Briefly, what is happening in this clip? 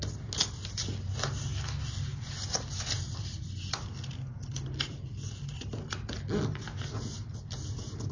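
Origami paper being folded and creased by hand: short crinkles, rustles and light taps on the table.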